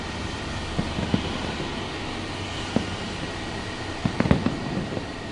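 Distant fireworks bursting: several short, muffled bangs scattered through, the loudest cluster about four and a half seconds in, over a steady low rumble of city background noise.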